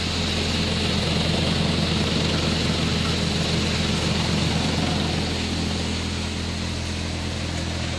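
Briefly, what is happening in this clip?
Hadamba-type threshing machine running at speed.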